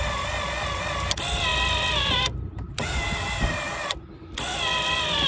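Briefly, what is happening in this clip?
A 12-volt linear actuator motor whines steadily as it swings the ePropulsion Navy 6.0 Evo electric outboard left and right.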